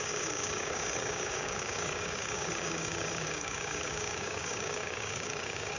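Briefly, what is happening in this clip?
Several toy live-steam engines running together, a steady mechanical whirr with the hiss of escaping steam.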